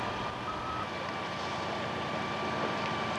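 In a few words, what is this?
fire truck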